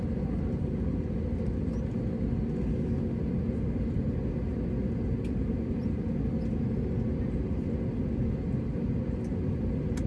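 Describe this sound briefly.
Steady cabin noise inside an Airbus A320neo, heard from a window seat: an even low rumble with a constant hum, holding the same level throughout.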